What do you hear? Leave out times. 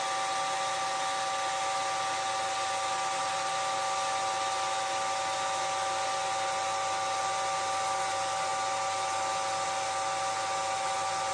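CNC knee mill face-milling a cast iron casting: a steady hiss of the cutter scraping through the iron as the table feeds the part diagonally, over the steady whine of the spindle and drives.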